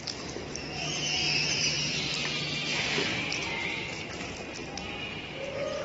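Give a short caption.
Fingers mixing soft khichuri on a steel plate, with faint squishing, small clicks against the metal and some chewing, over a low steady hum.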